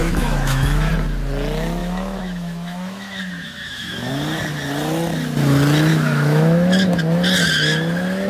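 Pickup truck spinning its tyres: the engine revs up and down in repeated waves while the tyres squeal, getting louder about two-thirds of the way in.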